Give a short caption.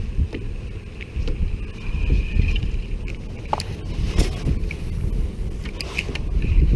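Wind buffeting the microphone, a heavy, uneven low rumble.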